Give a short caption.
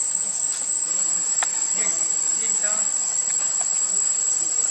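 Steady high-pitched drone of a forest insect chorus.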